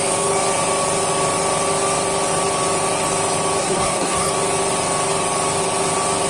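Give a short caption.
Random orbital sander running steadily against a wooden leg, a constant whine with a high hiss on top.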